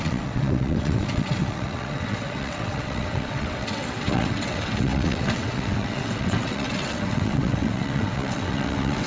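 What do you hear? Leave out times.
CFR Class 40 electric locomotive running light at walking pace, with a steady low rumble and scattered knocks and clanks as its wheels cross rail joints and points.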